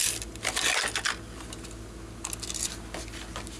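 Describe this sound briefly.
Small plastic toys and cosmetic containers handled by hand: scattered clicks, rustles and scrapes.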